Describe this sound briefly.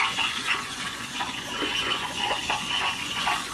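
SOWTECH CM6811 steam espresso machine sputtering and gurgling with steam and hot water. A click comes first.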